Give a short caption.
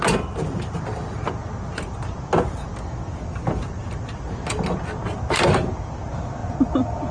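Scattered sharp knocks, clicks and clunks at irregular intervals as a Jeep Cherokee XJ's radiator and the plastic pieces fitted around it are handled and pulled loose by hand.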